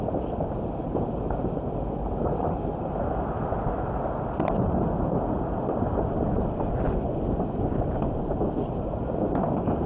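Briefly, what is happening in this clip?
Fireworks bursting: sharp booming reports over a continuous low rumble.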